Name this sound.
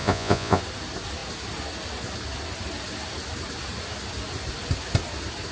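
wood strikes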